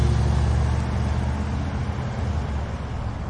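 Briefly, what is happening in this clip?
Quick running footsteps.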